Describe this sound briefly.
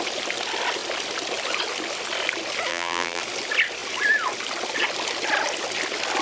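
Garden fountain water splashing and trickling steadily while a bathing parrot gives many short whistles and squawks that bend up and down in pitch.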